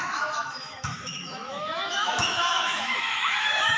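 A volleyball struck about four times in a rally, sharp slaps spread across the four seconds, with voices of players and onlookers calling out over them.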